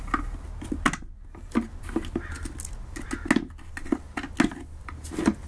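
Flathead screwdriver prying and bending open the aluminum crimp tabs on a VW Mk4 manual-transmission shift box housing: an irregular run of sharp metallic clicks and scrapes.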